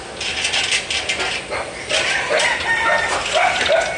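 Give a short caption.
Chickens clucking in short, repeated calls, mixed with light clicks and taps of metal tongs against a wok.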